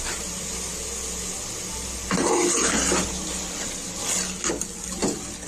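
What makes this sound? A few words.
ladle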